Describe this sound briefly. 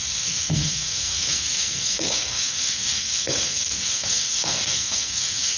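A utensil tossing a lettuce and tomato salad with creamy dressing in a stainless steel bowl.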